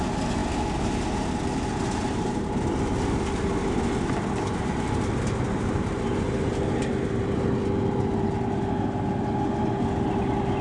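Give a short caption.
Soybean and pea dehulling machine running: a steady mechanical noise with a constant hum.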